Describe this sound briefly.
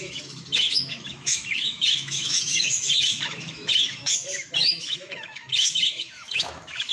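Budgerigar courtship warble: a fast, unbroken chatter of chirps, clicks and squawks.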